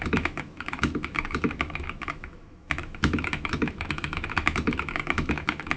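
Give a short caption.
Fast, continuous typing on a Royal Kludge RK100 100-key keyboard with Wuque Studio Morandi linear switches and Aifei Shoko ABS double-shot Cherry-profile keycaps, with a few brief pauses.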